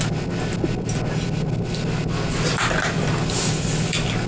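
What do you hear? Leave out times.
Mealtime eating noises: scattered small clicks, taps and rustles of hands, forks and cardboard food boxes as fried chicken is pulled apart and eaten.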